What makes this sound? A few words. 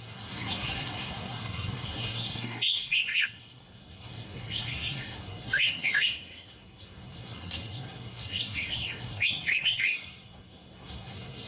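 bulbul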